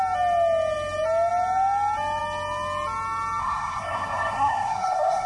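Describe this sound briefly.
Airport fire trucks' sirens sounding together.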